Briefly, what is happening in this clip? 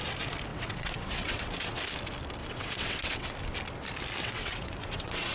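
A small clear plastic bag crinkling and rustling as it is handled, coming and going in short spells.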